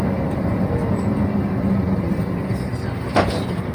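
MAN NÜ 280 low-floor diesel city bus driving, its engine and road noise running steadily. A single sharp knock comes a little over three seconds in, with a weaker one just before the end.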